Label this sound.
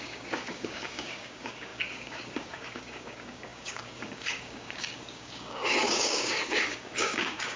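eating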